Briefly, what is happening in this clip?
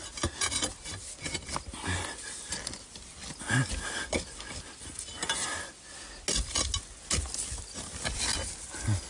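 A metal digging tool scraping and knocking against stone and dry soil, with irregular scrapes and a few sharp clinks, as earth is dug and raked out of a hole beneath a rock.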